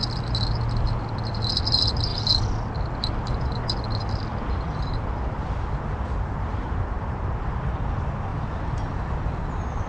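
An insect trilling steadily in fast high pulses, over a low outdoor background rumble; the trill fades out about halfway through.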